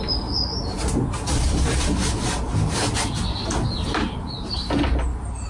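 Solar cable being worked up through a gap between ceiling panels by hand: irregular rubbing and scraping against the panels, with a sharper knock about three and a half seconds in.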